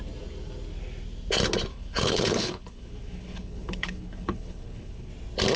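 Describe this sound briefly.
Impact wrench driving the bolts on a GM power steering pump in short bursts.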